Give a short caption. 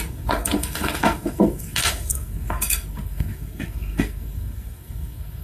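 Long pointed fingernails tapping and clicking on a hard surface.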